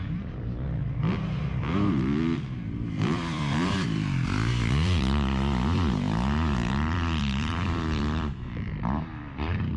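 A four-stroke single-cylinder motocross engine, heard on board, revving up and down over and over with the throttle. Its pitch rises and falls several times and eases off briefly near the end, with wind noise over it.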